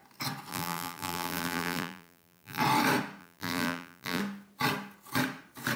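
Metal ice cream scoop scraping and shaving frozen coffee mixture in a glass baking dish. One long scrape comes first, then a run of short strokes about two a second.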